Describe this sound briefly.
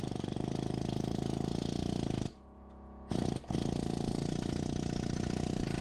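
Pneumatic air hammer (rivet gun) hammering a solid rivet into aluminum against a bucking bar.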